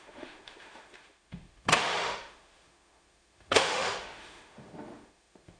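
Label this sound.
staple gun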